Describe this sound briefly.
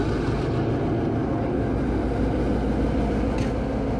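NSWGR 42 class diesel locomotive 42103, its EMD V16 two-stroke engine running as it moves slowly past.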